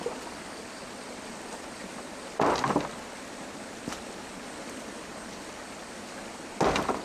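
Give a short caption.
Wooden boards and bamboo knocking and clattering as they are moved and set down by hand. The knocks come irregularly.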